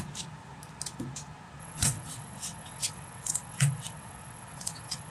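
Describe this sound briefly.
Small plastic building bricks clicking and snapping together as they are pressed on and handled by fingers, in an irregular run of sharp clicks.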